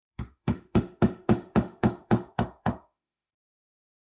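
Hammer striking a chisel into a wooden log: about ten quick, even knocks at roughly four a second, stopping about three seconds in.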